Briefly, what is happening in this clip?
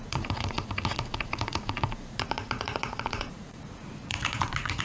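Typing on a Libra Mini, a 40% gasket-mount custom mechanical keyboard with lubed 62 g TTC switches, PBT DSA keycaps and a layered acrylic case: a dense, poppy clatter of keystrokes.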